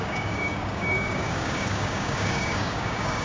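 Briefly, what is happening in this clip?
Construction plant reversing alarm beeping on a steady high pitch over the low, steady running of a diesel site machine such as a dumper or excavator.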